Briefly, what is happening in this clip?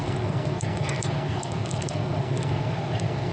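Clear plastic 3D crystal puzzle pieces clicking and tapping against each other as they are handled and tried for fit: a dozen or so sharp, irregular clicks over a faint, steady low hum.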